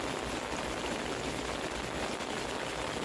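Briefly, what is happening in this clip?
Heavy rain pouring steadily, pattering on an umbrella held over the recorder and on a wooden deck.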